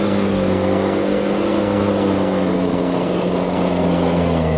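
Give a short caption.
Off-road 4x4's engine revving hard, its pitch rising and falling several times.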